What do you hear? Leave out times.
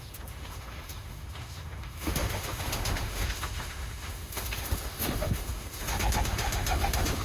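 A flock of tippler pigeons feeding on scattered grain: cooing, with many short clicks of beaks pecking at the seed.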